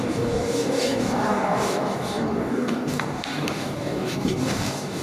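Pencil sketching on watercolour paper: soft scratching strokes, with two sharp clicks a little past halfway.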